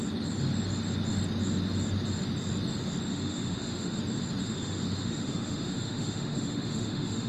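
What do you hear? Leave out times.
A chorus of night insects: steady high trilling with an even, rhythmic pulse on top. A low steady rumble sits underneath, with a few faint knocks.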